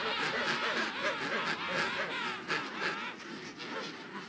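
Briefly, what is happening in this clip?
King penguin colony calling: many birds' wavering calls overlap in a continuous din.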